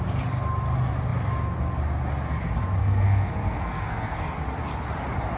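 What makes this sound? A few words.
reversing alarm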